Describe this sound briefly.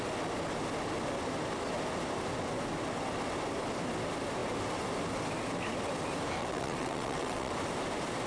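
Steady road noise inside a car driving on a snow-covered road: tyre and engine noise.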